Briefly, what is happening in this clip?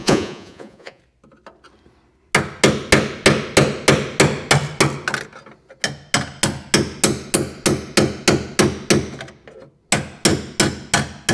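Ball-peen hammer striking an all-metal chisel driven into a spot-welded sheet-steel seam, splitting the panels apart.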